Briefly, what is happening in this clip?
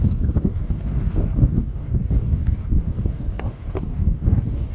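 Wind buffeting an action camera's microphone, a loud, constantly fluctuating low rumble, with small waves washing against the rocks of a breakwater.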